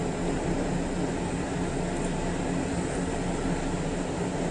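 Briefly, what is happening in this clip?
Diesel railcar's running noise heard from inside the cabin, a steady rumble with a low hum, as the train rolls into its terminal platform.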